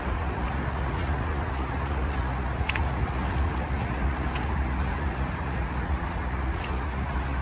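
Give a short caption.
Steady rumble of city traffic and site background, with light, regular crunching footsteps on a gritty path.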